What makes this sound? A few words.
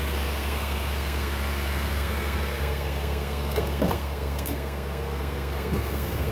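machine hum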